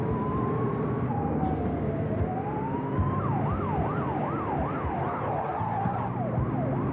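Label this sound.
siren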